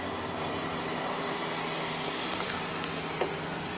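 Steady low background hum with a few faint ticks and a soft knock about three and a half seconds in.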